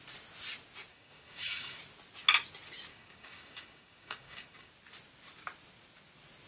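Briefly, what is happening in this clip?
Hands opening drumstick packaging.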